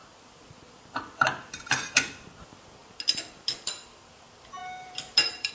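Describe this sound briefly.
Steel dado stack blades and chippers clinking against one another and the table saw's arbor as they are fitted by hand.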